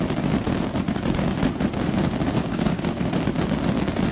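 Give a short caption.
Massed firework rockets (voladores) exploding in a dense, unbroken barrage, the bangs running together into a continuous loud rumble.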